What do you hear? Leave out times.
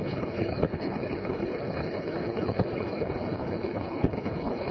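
Fixed-gear track bike rolling at speed on a wooden velodrome track: a steady rush of wind on the microphone with the hum of tyres on the boards.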